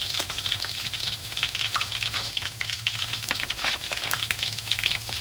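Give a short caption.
Chicken wings deep-frying in a wok of hot oil.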